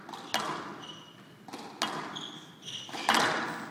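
Squash rally: sharp cracks of racket hitting ball and ball hitting the walls, three in four seconds and ringing in the hall, the loudest near the end. Short high squeaks of the players' shoes on the court floor fall between the hits.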